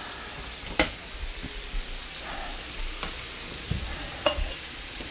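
Chicken and vegetable stir-fry sizzling in a pan, with a few sharp knocks and scrapes of a utensil against the pan as it is stirred.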